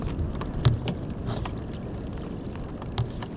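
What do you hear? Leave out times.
Steady rush of wind and water around a sit-on-top fishing kayak at sea, with scattered knocks and clicks from handling the tackle and the catch.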